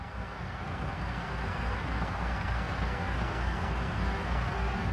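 Large truck's engine running as it drives in, a low rumble that grows louder over the first couple of seconds and then holds steady.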